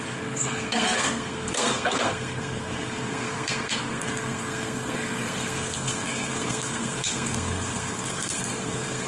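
Steel kitchen utensils clattering against a tawa and pans. There are several sharp clinks and knocks between a half and two seconds in, a couple of light taps around four seconds, and a duller knock near the end, over a faint steady hum.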